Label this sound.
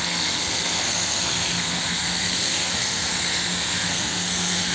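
engine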